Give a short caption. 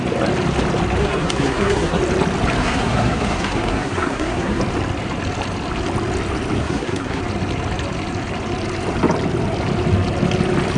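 Water rushing and splashing along a boat's hull over the low, steady hum of an idling Suzuki outboard motor.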